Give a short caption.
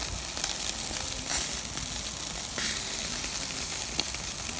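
Chicken wings sizzling on a charcoal grill grate, a steady hiss with frequent sharp crackles and pops as fat spits onto the coals.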